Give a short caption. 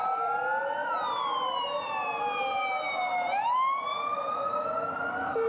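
Police car sirens wailing, more than one at once, their pitches sliding slowly up and down and crossing each other.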